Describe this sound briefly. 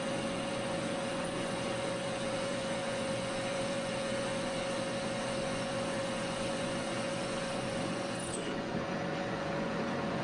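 Milling machine spindle running steadily with a 5 mm twist drill cutting tapping holes into a cast bearing block, under a steady motor hum.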